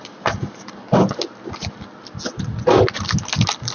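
Trading cards and rigid plastic top loaders being handled and set down on a table: a few sharp clicks and knocks, the loudest about three seconds in, then a run of small quick clicks.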